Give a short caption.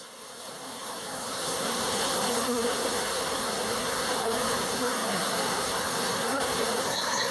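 Steady, dense buzzing of a large honeybee colony, with many bees in flight around their exposed comb.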